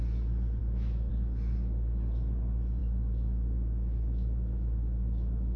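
Steady low hum with faint background hiss and no distinct events: room tone.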